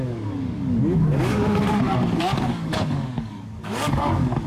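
Lamborghini's engine revved in repeated blips through its exhaust, the pitch rising and falling back several times. Sharp cracks come in among the revs.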